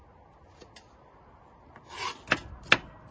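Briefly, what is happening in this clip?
Chef's knife chopping onion on a wooden cutting board.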